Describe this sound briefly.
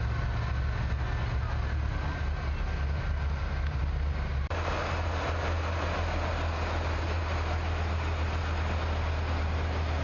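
Large Claas farm tractors' diesel engines running steadily as they pull cultivators and a seed drill through the soil.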